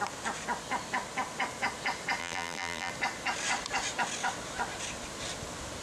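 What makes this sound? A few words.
bird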